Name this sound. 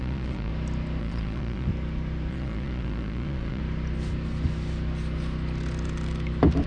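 motor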